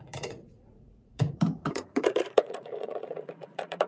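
Steel junction box cover clicking and knocking as it is set in place, then a small power screwdriver running steadily for the last couple of seconds as it drives a lid screw, with light clicks of the screw and metal.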